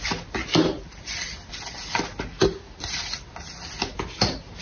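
Tarot de Marseille cards being drawn from a fanned deck and laid face down on a table: faint card rustling with three short taps as cards come down, about a second and a half to two seconds apart.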